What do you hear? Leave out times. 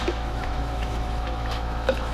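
Resin roller rolled back and forth over wet glass-fibre mat, working the resin into the laminate.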